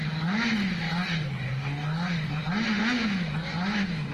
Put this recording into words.
klangrätsel eines motorradgeschäfts - und sound erkannt ? soundmap nrw: topographic field recordings, social ambiences